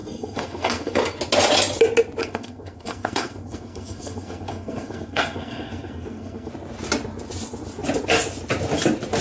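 Kitchen utensils and dishes clattering: scattered clinks and knocks of spoons and containers, with a busier stretch about a second in and another cluster near the end.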